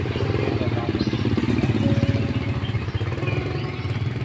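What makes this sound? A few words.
engine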